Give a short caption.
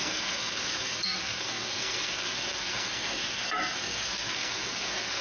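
Marinated pork pieces sizzling steadily skin-side down in a stainless steel pan over very low heat, the skin being seared. A few sharp clicks come as the pieces are turned with metal tongs and a wooden spatula.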